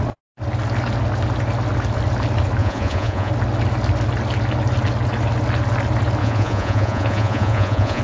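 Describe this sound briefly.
A pan of chicken noodle soup simmering on an electric stovetop: steady bubbling and crackling of the broth over a low, steady hum.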